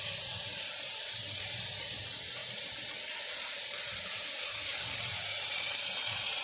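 Wire-feed MIG welding arc struck on steel: a sudden onset, then a steady, loud hiss as the wire burns in with a shower of sparks, over a low hum.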